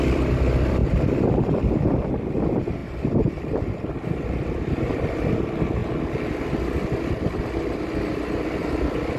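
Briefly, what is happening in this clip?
Steady engine and road noise of a vehicle moving down a street, heard from on board.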